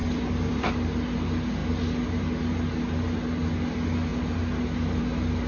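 A steady low mechanical hum with a constant tone, with one faint light tap about half a second in.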